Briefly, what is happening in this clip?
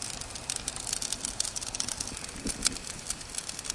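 A pizza baking in a propane-fired pizza oven, crackling and sizzling with dense, irregular ticks over a faint steady hiss.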